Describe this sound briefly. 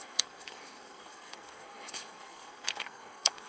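Small plastic model-car parts being handled and pressed together by gloved hands: a scattering of sharp clicks and taps, about seven of them at uneven gaps.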